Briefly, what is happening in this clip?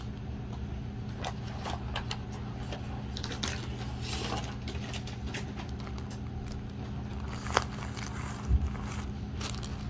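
Thin plastic treat bags crinkling and rustling in irregular bursts as hands handle them, over a steady low hum.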